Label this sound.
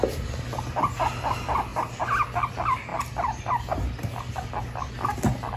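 guinea pig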